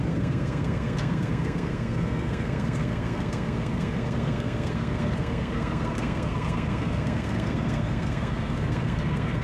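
Heavy yard machinery running steadily: a constant low engine drone with rattle, a faint high whine over it, and a few light clicks.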